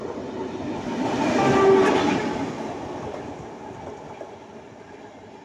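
TEM2 diesel shunting locomotive passing close at speed, its engine and wheels on the rails swelling to a peak and then fading as it goes by. A short horn blast sounds about one and a half seconds in, as it passes.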